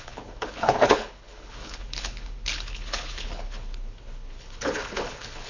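Long cardboard box and its packaging being handled and opened by hand: irregular rustling and light knocks, loudest about a second in.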